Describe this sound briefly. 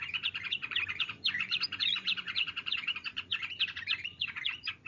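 Dense, unbroken chattering of several bulbuls at once: rapid overlapping chirps and trills of yellow-vented bulbuls mixed with ruby-throated and black-headed bulbul calls, played as a bird-trapping lure.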